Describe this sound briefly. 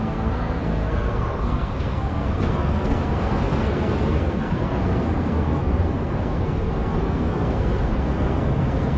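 Steady low wind rumble and road noise on a microphone riding along on a bicycle.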